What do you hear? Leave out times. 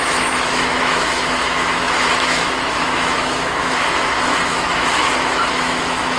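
Ram 3500 pickup with a Fisher snow plow working a snowy street.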